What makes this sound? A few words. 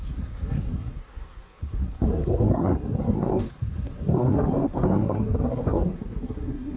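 wind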